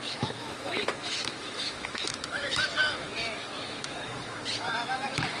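A football being kicked and bouncing during play: a scattering of sharp thuds, the loudest one near the end, with players' distant shouts in between.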